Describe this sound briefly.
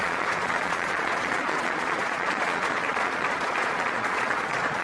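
Concert audience applauding.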